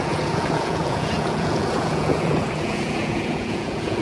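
Motorboat engine running steadily under way, with a low hum, water rushing in the wake, and wind buffeting the microphone.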